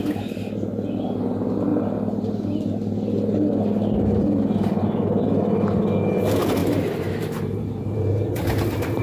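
Domestic pigeons cooing continuously in low, pulsing tones, with short rustles of wing flapping about two-thirds of the way through and again near the end.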